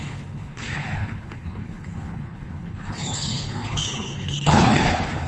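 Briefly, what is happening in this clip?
Volleyball being struck and bouncing on a hard court floor in a large echoing hall.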